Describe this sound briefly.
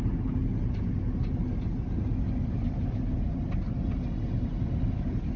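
Steady low rumble of engine and road noise inside the cabin of a moving vehicle.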